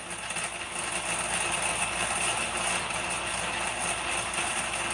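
A steady mechanical hum with a few faint low tones running under it, even and unchanging throughout.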